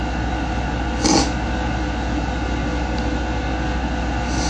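Steady low hum and room noise with no speech. A single short, sharp noise about a second in, and a faint brief hiss near the end.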